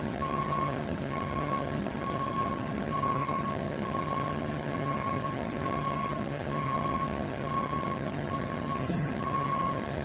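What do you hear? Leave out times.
A vehicle's reversing alarm beeping at one steady high pitch, the beeps evenly spaced and continuing without a break.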